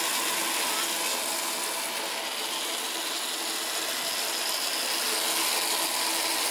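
Power Wheels toy car's electric drive motor and gearbox running steadily at about 15 volts, which the potentiometer governor allows through the speed controller. It makes a steady whine over mechanical noise.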